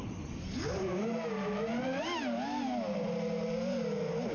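Brushless motors and propellers of a Realacc Real5 5-inch FPV racing quadcopter whining in flight, heard from the onboard camera. The pitch sits low as the throttle is cut, then climbs back about a second in and wavers up and down with the throttle, dipping briefly near the end.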